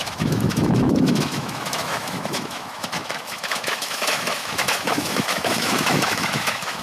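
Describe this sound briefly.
A horse's hoofbeats on a wet, muddy sand arena as it trots and canters under a rider, with a few short vocal sounds scattered through.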